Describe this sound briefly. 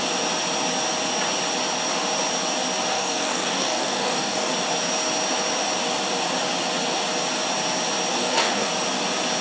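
Canister vacuum cleaner running steadily with a constant whine as its floor tool is pushed over a door mat.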